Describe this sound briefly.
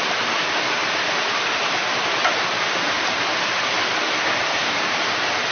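A steady rushing hiss throughout, with three faint knife taps on a wooden cutting board as a raw greenling fillet is sliced for sashimi.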